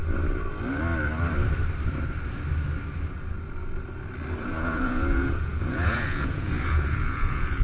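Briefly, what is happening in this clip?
Honda CR250R's 250cc two-stroke engine revving up and down as the bike is ridden around a motocross track, heard from the rider's onboard camera.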